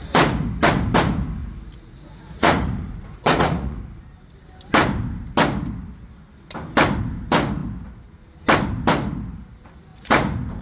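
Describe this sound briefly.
Gunshots echoing in an indoor shooting range: about fifteen sharp reports at irregular intervals, some in quick pairs, each with a ringing tail from the enclosed range.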